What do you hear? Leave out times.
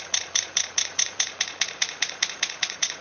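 Homemade pulse motor running, its open-air reed switch clicking shut and open in a fast, even train as the rotor's neodymium magnets sweep past and the coil is pulsed.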